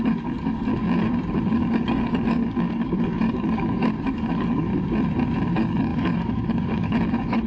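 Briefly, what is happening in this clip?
Steady rumbling running noise of LMS Black 5 steam locomotive No. 45407 under way, heard from a microphone on its front buffer beam, with a constant ringing tone above the rumble.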